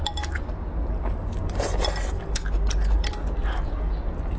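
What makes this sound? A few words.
slurping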